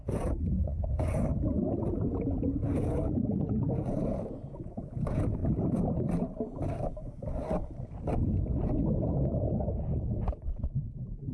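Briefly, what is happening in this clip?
Underwater sound of a diver scraping shell growth off a timber boat hull.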